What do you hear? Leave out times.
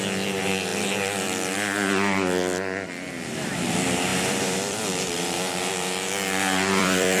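Several dirt bike engines racing on a dirt track, revving hard with their pitch repeatedly climbing and dropping as riders open and close the throttle, sometimes overlapping as bikes pass.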